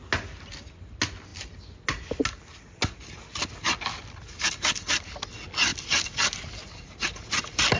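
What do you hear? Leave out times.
A heavy cleaver chopping into the fibrous husk of a young coconut.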